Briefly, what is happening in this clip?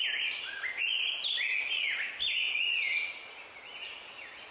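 Songbirds singing: a run of high chirps and short whistled phrases.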